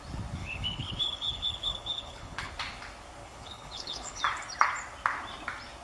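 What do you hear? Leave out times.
Blue-and-white flycatcher singing.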